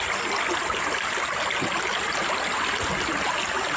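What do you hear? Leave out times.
Shallow, clear freshwater stream running over rocks and gravel: a steady rushing of water.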